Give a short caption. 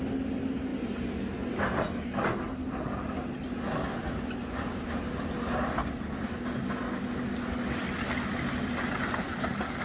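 Tracked excavator's diesel engine running steadily with a droning hum, while its bucket shifts slabs of broken rock, giving several knocks and scrapes of stone.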